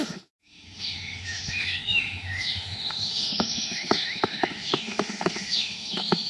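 Small birds chirping and twittering, with many short high calls. Through the middle comes a quick run of sharp clicks, a few a second.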